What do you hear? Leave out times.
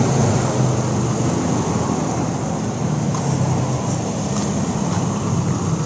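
City street traffic: the steady rumble of passing cars and motorcycles.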